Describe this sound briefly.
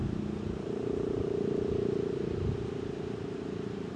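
Federal Signal STL-10 outdoor warning siren sounding a steady tone during a test, its pitch holding level while its loudness swells and fades slowly. Wind buffets the microphone now and then.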